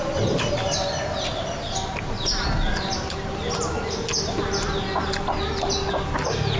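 Birds chirping: many short, high calls repeating several times a second, over a faint steady hum.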